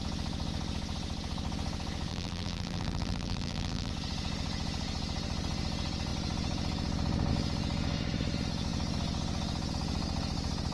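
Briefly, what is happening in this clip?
Table-mounted circular saw blade ripping a coconut-wood beam lengthwise, a high screaming whine of the blade in the wood over the steady rattle of the stationary diesel engine that drives it by belt.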